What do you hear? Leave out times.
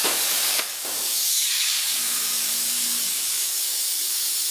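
CNC plasma torch on a tube processor cutting square steel tube.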